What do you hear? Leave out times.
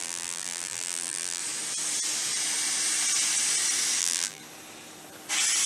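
Paint spray gun hissing steadily as coating is sprayed onto long steel pipes, with a faint steady low hum underneath.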